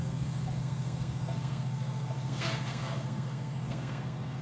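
A diesel train's engine running steadily at idle with a low, even drone and a faint whine above it, and a short hiss of air a little past halfway.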